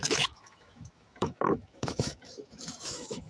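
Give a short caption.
Handling noise at a wooden workbench: irregular knocks, clicks and scrapes of tools and wires being moved about.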